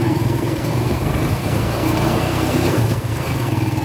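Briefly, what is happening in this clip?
Motorcycle engine of a tricycle (motorcycle with sidecar) running, heard from inside the sidecar.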